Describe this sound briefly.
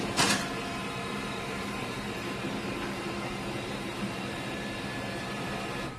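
HP LaserJet M2727nf laser multifunction printer starting up.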